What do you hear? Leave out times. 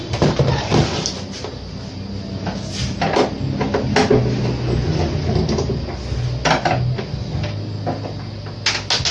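Plastic cabinet of a 21-inch CRT television knocking and scraping against a wooden table as it is turned over and handled, with a string of sharp knocks spread through, over a low steady hum.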